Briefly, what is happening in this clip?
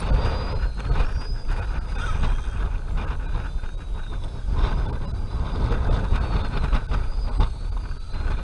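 Wind buffeting the microphone of a chest-mounted action camera, an uneven low rumble.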